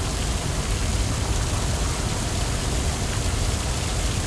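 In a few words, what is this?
fire truck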